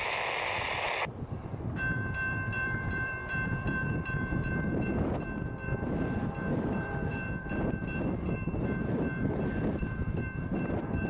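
Approaching Amtrak Cascades train: a low rumble throughout, a brief hiss about half a second in, then a steady high ringing of several pitches with a fast regular tick, and the train's horn chord sounding near the end.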